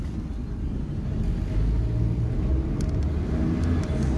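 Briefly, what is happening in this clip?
Engine and road noise inside the cabin of a small car with a Toyota 4E-series 1.3-litre four-cylinder engine, driving along steadily, the level rising and falling a little with speed.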